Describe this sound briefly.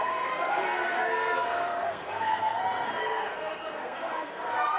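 A dense crowd of fans shouting and calling out over one another, many voices at once with no single voice standing out.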